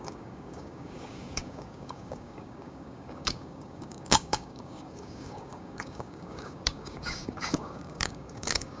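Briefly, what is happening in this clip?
Close-up chewing and biting of steamed male blue crab, with many short sharp cracks and clicks of shell scattered throughout.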